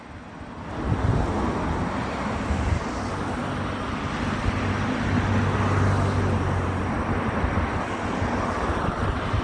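Steady low rumble of vehicle noise with a deep hum, swelling about half a second in and then holding level.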